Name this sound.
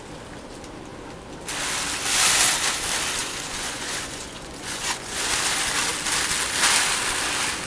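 plastic bag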